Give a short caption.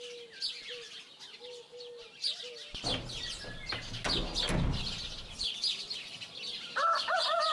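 Morning bird ambience: dense twittering of small birds throughout.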